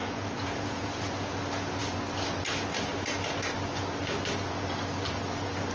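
Cooling fans of an opened Dell Precision M4700 laptop stop as the machine powers off, their whining hiss cutting out at the start. A few seconds later comes a quick run of sharp clicks and taps from hands handling the laptop's plastic parts.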